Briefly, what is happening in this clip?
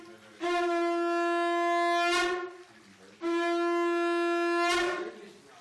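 Conch shell (shankha) blown in three long, loud blasts on one steady note.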